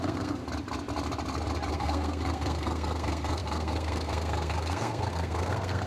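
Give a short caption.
Lifted pickup truck on mud tires, its engine rumbling low and steady as it crawls through the creek.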